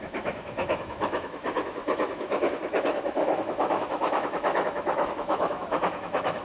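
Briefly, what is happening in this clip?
Steam locomotive working under steam, its exhaust beats coming in a fast, even rhythm and growing steadily louder as it approaches.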